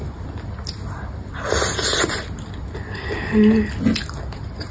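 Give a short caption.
Close-up mouth sounds of someone chewing grilled baby squid.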